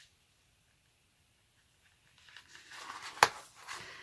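Hands handling a craft-foam sheet and elastic cord on paper: soft rustling that starts about two and a half seconds in, with one sharp tap about three and a half seconds in as the foam is lifted and turned.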